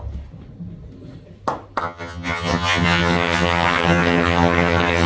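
Audience applause that starts about one and a half seconds in with a few separate claps and quickly swells into full, steady clapping.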